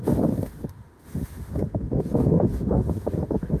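Footsteps through dense, dry, overgrown clover and grass, with stems brushing and rustling in irregular bursts and a short lull about a second in.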